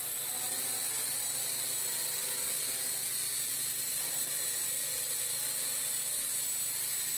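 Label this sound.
quadcopter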